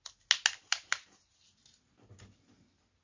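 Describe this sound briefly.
Handling noise from a smartphone and hands on a silicone repair mat.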